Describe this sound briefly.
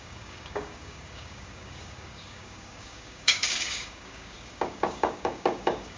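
Rubber mallet tapping ceramic stair tiles to bed them down and set them level.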